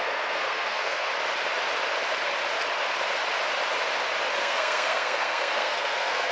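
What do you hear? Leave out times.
Waterfall pouring over a rock face into a pool, a steady rushing noise.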